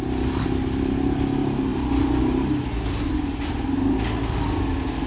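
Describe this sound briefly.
Honda CG125's single-cylinder four-stroke engine running steadily at low speed, its note wavering slightly as the bike rides through the enclosed carriage of a train.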